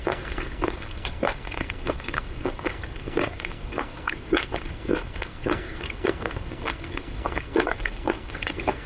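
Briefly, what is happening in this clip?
A person chewing raw live small octopus.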